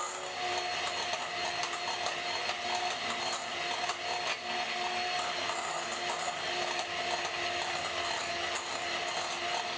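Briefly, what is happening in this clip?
Electric hand mixer running steadily, its beaters beating batter and clicking against a glass bowl.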